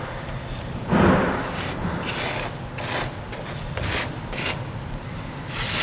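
Marking pen scratching along a rough-sawn hickory board as it traces around a wooden axe-handle template, in a series of short, faint strokes; the first, about a second in, is the loudest.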